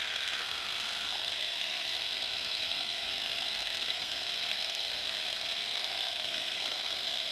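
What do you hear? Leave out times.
Homemade HT18 turbocharger turbojet engine running with a loud, steady high-pitched whine over a jet roar.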